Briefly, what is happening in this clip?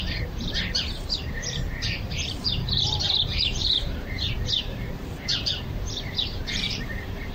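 Many small birds chirping continuously, their short high calls overlapping, over a low steady rumble.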